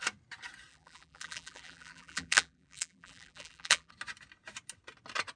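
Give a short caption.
ABS plastic being snapped and peeled away by hand from a two-colour 3D print: a run of sharp cracks, clicks and scrapes of hard plastic.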